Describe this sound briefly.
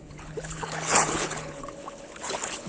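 Water splashing and sloshing as a person wades through shallow muddy water and gropes underwater with the hands.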